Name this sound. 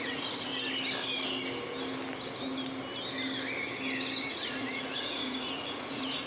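bird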